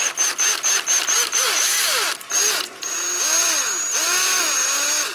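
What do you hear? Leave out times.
Ryobi cordless drill running slowly in reverse with a screw extractor bit, backing out a stripped hex bolt.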